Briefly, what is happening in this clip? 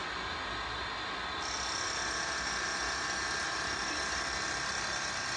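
CNC lathe's live-tool spindle driving a carbide form cutter as it mills a spline tooth along a bronze shaft.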